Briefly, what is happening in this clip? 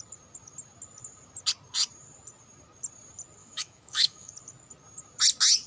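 Short, sharp bird chirps, about a dozen at irregular intervals.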